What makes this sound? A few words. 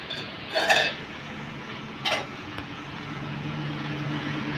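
room noise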